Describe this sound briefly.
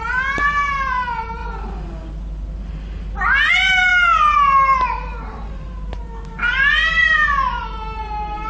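Two street cats yowling at each other in a face-off: the threat caterwauling of a cat fight. About six long, drawn-out wails rise and fall in pitch.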